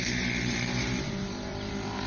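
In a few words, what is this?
engine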